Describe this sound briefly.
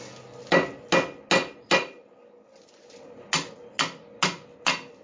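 Hammer blows forging Damascus steel on an anvil, each strike ringing.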